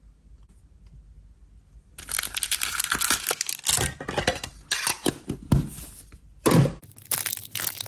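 A foil booster pack crinkling as it is handled and taken out of a small metal tin, with a couple of sharp knocks, then the foil being torn open near the end.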